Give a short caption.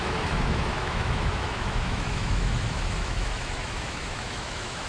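Steady rain hissing on wet pavement.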